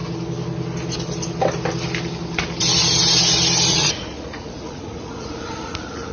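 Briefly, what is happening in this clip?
Kitchen work.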